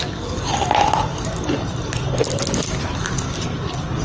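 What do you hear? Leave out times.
Biting and crunching pieces of baked terracotta clay from a broken diya in the mouth: irregular sharp cracks and crunches.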